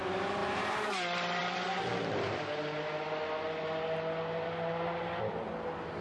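Lamborghini Aventador's V12 engine accelerating hard as the car pulls away with other supercars, the pitch climbing and snapping down at quick upshifts about a second in and again about two and a half seconds in, then pulling steadily as it draws away.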